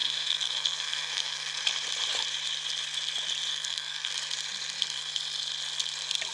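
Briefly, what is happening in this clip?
Underwater ambience picked up by a camera in its housing: a steady hiss with dense, irregular clicking and crackling over a low steady hum.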